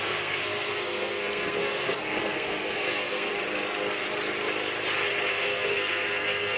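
Insects chirping, in a regular run of short chirps about two a second, faint over the hiss and low hum of a Ring doorbell camera's microphone.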